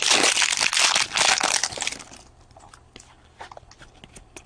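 A hockey trading-card pack's wrapper torn open and crinkled for about two seconds. Then come a few faint light ticks as the cards are handled.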